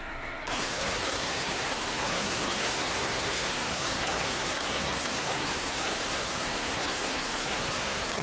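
Steady static-like hiss from the dashcam's audio. It starts abruptly about half a second in, replacing a quieter hum, and a brief sharp click comes near the end.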